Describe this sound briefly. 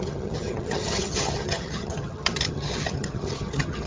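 Scissors snipping through thin decoupage rice paper, faint, in many small cuts as a star shape is cut out.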